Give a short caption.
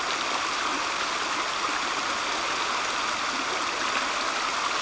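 Water of a shallow rocky creek rushing steadily over stones.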